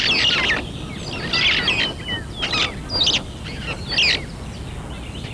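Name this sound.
parrot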